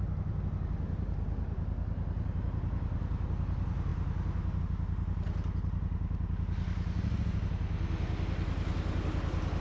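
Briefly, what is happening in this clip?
Honda Africa Twin's parallel-twin engine running, heard close up from the rear luggage box.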